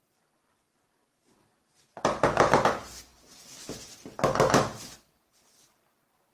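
A metal loaf pan full of ice cream knocked against a countertop in two short bouts of knocking about two seconds apart.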